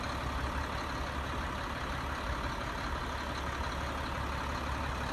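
The diesel engine of a 2005 Freightliner tow truck idling steadily, heard with the hood tilted open.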